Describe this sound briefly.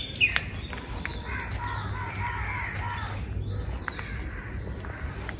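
Many birds calling and chirping, crows cawing among them, in short repeated calls throughout.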